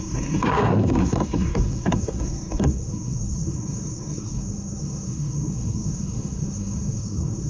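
Steady high-pitched insect chorus, with a short noisy burst about half a second in followed by a few sharp clicks and knocks, and another brief burst near the end.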